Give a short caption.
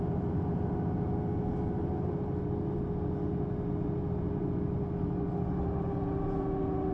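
Mercedes-Benz O 530 G Citaro articulated bus with ZF automatic gearbox, heard from on board: the diesel engine and drivetrain running steadily with a steady whining tone.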